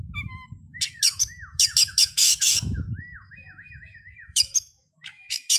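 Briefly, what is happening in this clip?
Oriental magpie-robin (kacer) calling and singing.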